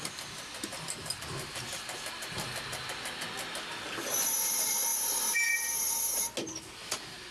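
ATM tram standing still, heard from its cab: a rapid ticking over a steady machine noise in the first half, then a high-pitched whine for about two seconds that cuts off with a sharp knock, and a second knock just after.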